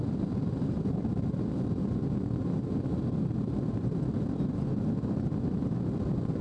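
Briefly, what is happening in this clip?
Cabin noise of a Lockheed L-1011 TriStar climbing out after takeoff: the steady, loud rumble of its Rolls-Royce RB211 turbofans at climb power, mixed with the rush of air past the fuselage, heard from inside the cabin.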